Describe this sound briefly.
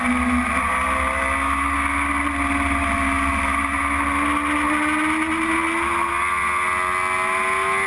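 BMW S1000RR's inline-four engine at race pace, heard onboard.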